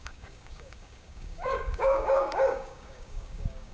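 A dog gives a quick run of about four short, high-pitched vocal sounds, about one and a half to three seconds in.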